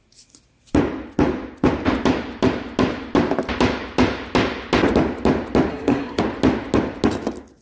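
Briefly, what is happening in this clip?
Hammer striking a punch to knock the old rear main seal out of its seal housing: one strike.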